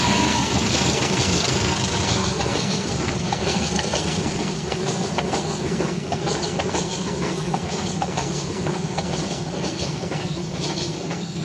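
Passenger train hauled by a CC 203 diesel-electric locomotive passing close by: the locomotive goes past at the start, then the coaches' wheels click over the rail joints in an irregular clickety-clack, the rumble fading slowly as the train moves away.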